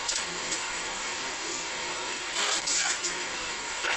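Metal spoon clinking and scraping against a stainless-steel skillet while stirring ground beef simmering in broth. A few sharp clinks come near the start and a short cluster of knocks past halfway, over a steady hiss.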